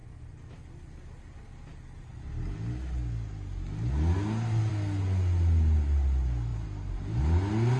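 2018 Honda Civic Si's 1.5-litre turbocharged four-cylinder idling through a Civic Type R retrofit exhaust, then revved about two seconds in and again near the end, each rev rising, holding briefly and falling back. The exhaust note is pretty quiet for a car whose owner wants it louder.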